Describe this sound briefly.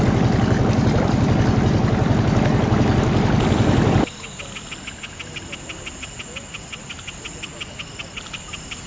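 A boat's motor runs steadily with a low hum as the boat moves along the water.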